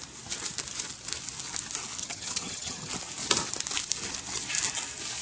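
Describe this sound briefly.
Crinkling, crackling rustle as a black sheet is handled against a wire-mesh cage trap holding wild boars.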